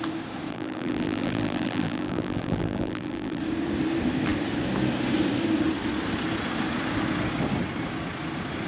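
Street traffic: a van drives past close by, its engine and tyre noise swelling through the middle and easing off, over a steady low hum of city traffic.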